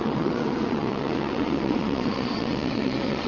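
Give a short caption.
Diesel engines of a fire engine and a ladder truck running as the rigs pull out.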